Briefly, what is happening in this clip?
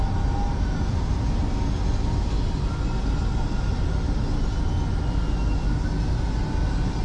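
MRT Line 3 light-rail train pulling out and running.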